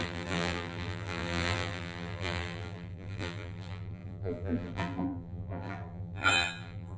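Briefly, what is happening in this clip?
Close household handling noises: a sharp knock.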